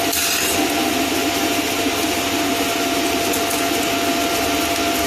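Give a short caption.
Hynade PLC-50DP plasma cutter sitting powered on, its cooling fan running with a steady hum and a constant tone, with a few light clicks and taps of the torch and square against the steel. No cutting arc is heard: the air supply is shut off, so the machine will not even fire its pilot arc.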